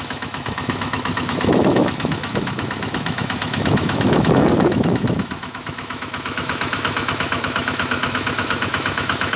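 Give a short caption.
Kubota engine running steadily with a fast, even chugging as it drives an irrigation water pump.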